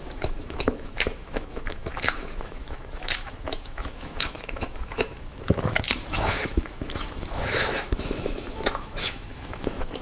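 Close-miked mouth sounds of eating soft cream cake off a spoon: chewing and lip smacks, heard as a string of short, sharp clicks.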